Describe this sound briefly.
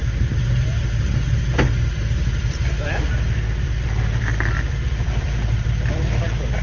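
An off-road Jeep's engine idling with a steady low rumble while the Jeep sits on a rock ledge.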